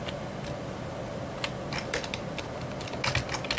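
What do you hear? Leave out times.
Typing on a computer keyboard: scattered keystrokes with pauses.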